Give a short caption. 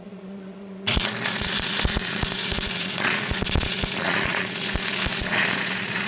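Wire-feed (MIG) welder tack-welding steel.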